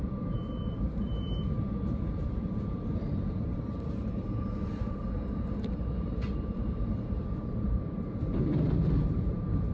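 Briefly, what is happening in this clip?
SEPTA electric commuter train running along the track, heard from the cab: a steady rumble of wheels on rail under a thin steady high hum.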